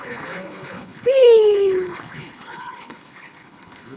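A long, loud animal call about a second in, falling steadily in pitch for nearly a second, with fainter, shorter calls or voices around it.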